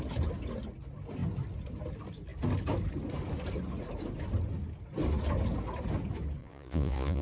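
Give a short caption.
Wind noise on the microphone and water slapping around the hull of a small fishing boat sitting with its engine off, with a few sharp knocks now and then.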